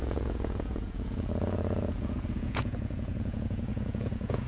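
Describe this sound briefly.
Motorcycle engine being ridden over a rough dirt trail, its pitch rising and falling over and over as the rider opens and closes the throttle and changes gear. Clatter and knocks from the bike running over bumps come through now and then.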